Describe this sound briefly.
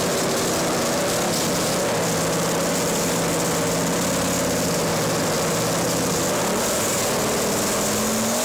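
A No. 6 Roush Ford NASCAR stock car's V8 engine running loudly in place.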